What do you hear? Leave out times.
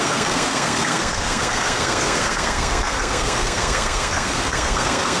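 Steady hiss and rumble of bottling-line machinery in a wine factory.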